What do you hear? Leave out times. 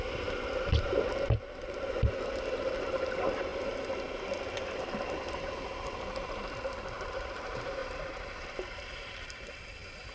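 Muffled underwater sound heard through a GoPro Hero 3+ waterproof housing.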